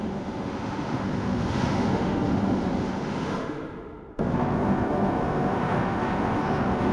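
Steady rush of sea surf churning around a rock, edited and exaggerated. It fades away about three and a half seconds in, then cuts back in abruptly and louder a little under a second later.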